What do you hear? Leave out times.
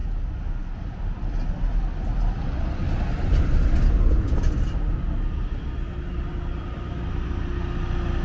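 Road traffic: a car going past.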